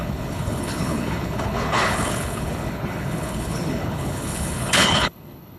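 Steady rushing noise of a gym room, with one sharp clank about four and a half seconds in; just after it the noise drops suddenly to quiet room tone.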